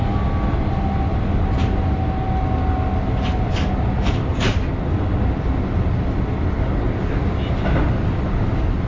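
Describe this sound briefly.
Keihan 8000-series electric train running along the line, heard from on board: a steady low rumble of wheels and running gear.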